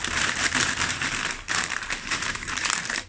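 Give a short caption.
Foil snack bag crinkling as tortilla chips are poured out of it into a plastic plate, the chips rustling and clattering.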